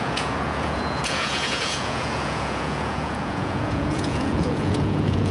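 Steady rumble and hiss of a vehicle on the move, with a few faint ticks and a brief hiss about one and a half seconds in; a low steady hum comes in about three and a half seconds in.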